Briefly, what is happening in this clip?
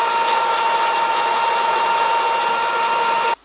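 Milling machine spindle motor running at speed with a steady whine while a 3 mm drill bores through the bearing blocks.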